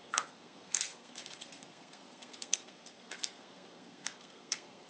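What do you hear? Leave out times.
Cordless drill-driver with a Phillips bit running in short bursts, backing out the stock swivel screws of a replica drill rifle.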